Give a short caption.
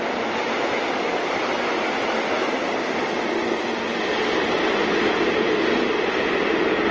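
Freight train of hopper wagons rolling through, a steady noise of wheels on rail that carries on after the last wagons have cleared the platform.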